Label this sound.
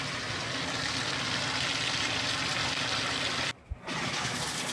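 running water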